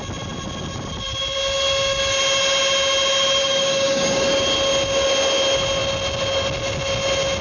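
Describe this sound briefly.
Electric ducted fans of an E-flite F-15 model jet running at full power on a static thrust test, one exhaust duct narrowed by a plastic-cup cone: a steady high whine over a rush of air.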